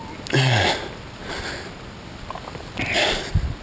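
A man's short sigh with falling pitch about half a second in, then a breathy exhale around three seconds, followed by a soft low thump.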